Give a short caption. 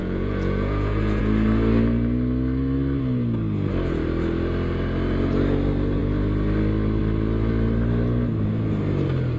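Suzuki GSX-S125's 125 cc single-cylinder four-stroke engine running under load up a steep climb.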